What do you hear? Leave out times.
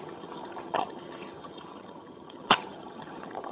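A capuchin monkey smacking a fuzzy toy against a person's head.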